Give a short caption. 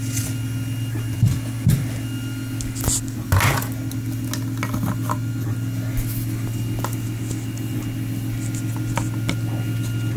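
A few light knocks.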